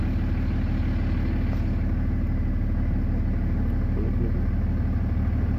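Car engine running steadily at idle or a slow crawl, a low even hum heard from inside the car with the window down.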